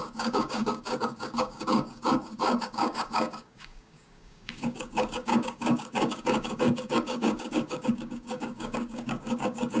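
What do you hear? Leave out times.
Wooden stylus scratching the black coating off a scratch-art sheet in quick, short back-and-forth strokes.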